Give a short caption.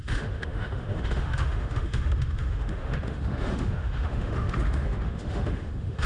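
Wind buffeting the microphone of a mountain bike's camera while riding a dirt singletrack, with the tyres rolling over dirt and leaves. Frequent clicks and knocks as the bike rattles over bumps.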